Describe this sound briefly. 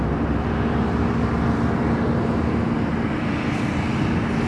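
Steady road traffic on a busy highway: vehicle engines and tyres in a continuous rumble with a low hum.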